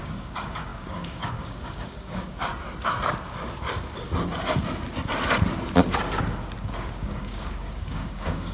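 Horse trotting on sand arena footing: a steady rhythm of hoofbeats, louder around the middle as the horse passes close, with one sharp click about five and a half seconds in.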